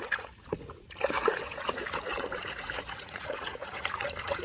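Water in a shallow tub sloshing and bubbling as a sand-covered toy car is swished about underwater by hand to rinse it, with many small bubbling blips and a brief lull about a second in.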